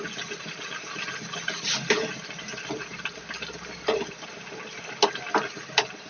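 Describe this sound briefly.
Onion-masala gravy bubbling faintly in a pan around chicken legs, with a wooden spatula knocking against the pan a few times.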